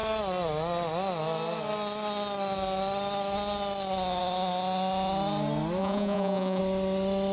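Stihl MS 500i 79.2 cc fuel-injected two-stroke chainsaw running at high revs while cutting through a large log. Its pitch wavers in the first couple of seconds, dips briefly about five and a half seconds in, then holds steady.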